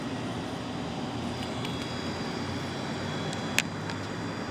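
Steady outdoor vehicle and traffic noise with a low hum, and one sharp click a little before four seconds in.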